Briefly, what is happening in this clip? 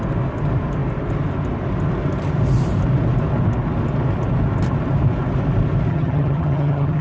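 Road and engine noise heard inside a Honda Civic's cabin as it picks up speed from about 13 to 66 mph.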